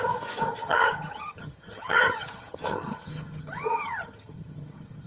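Newborn kittens mewing: about four short, high calls, the last one rising and then falling in pitch.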